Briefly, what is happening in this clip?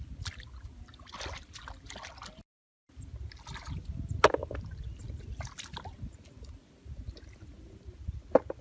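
Shallow muddy water sloshing and splashing as it is bailed out with a bucket and stirred by hands groping in the mud, with a few sharp splashes.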